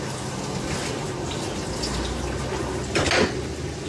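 Chopped celery sizzling steadily in oil in a frying pan, browning over a high flame, with one brief sharp knock a little over three seconds in.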